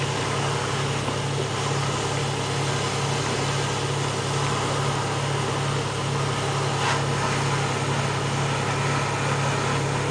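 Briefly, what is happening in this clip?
A machine engine or motor running steadily at constant speed, an even low drone.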